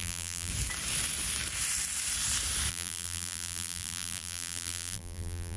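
Thick block of beef sizzling as it sears in a hot iron skillet, a dense steady hiss that cuts off suddenly about five seconds in.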